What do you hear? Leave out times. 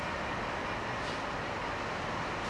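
Steady outdoor din of engines and heavy machinery.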